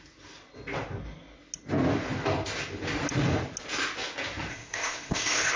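Kitchen handling sounds: a sharp click about two seconds in, then a few seconds of scattered knocks and rustling.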